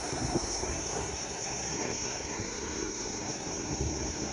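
A steady, high-pitched drone of insects in the scrub, over a low, gusty rumble of wind buffeting the microphone.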